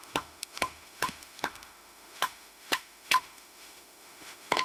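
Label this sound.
hatchet chopping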